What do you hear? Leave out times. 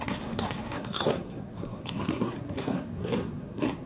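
Lay's Wavy potato chips being bitten and chewed by two people, a string of irregular crisp crunches.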